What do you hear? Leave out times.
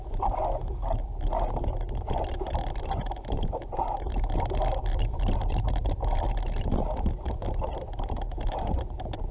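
Bicycle being ridden over a bumpy, muddy dirt track, heard through a camera mounted on the bike: a steady low rumble with many small rattles and knocks from the bike jolting over the ground.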